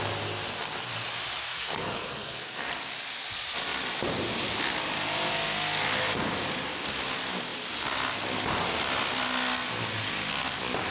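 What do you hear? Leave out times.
Concrete being broken up: an electric demolition hammer chattering against a concrete slab, with a pitched motor hum in stretches.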